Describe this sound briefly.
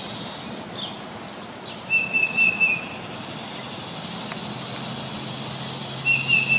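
Wild songbirds calling outdoors.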